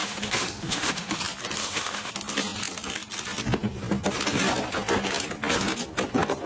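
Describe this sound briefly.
Crinkling and rustling of plastic-wrapped frozen food being packed into a refrigerator's pull-out plastic freezer drawer.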